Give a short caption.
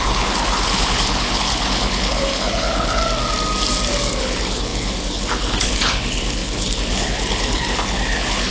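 Battered corn dog deep-frying in a saucepan of hot oil.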